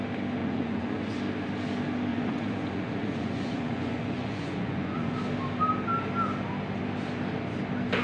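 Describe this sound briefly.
Steady low machine hum of a shop's background.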